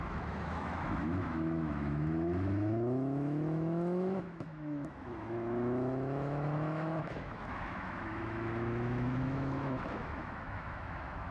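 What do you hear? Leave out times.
Several modified cars in turn accelerating away, their engine notes climbing and dropping back through gear changes.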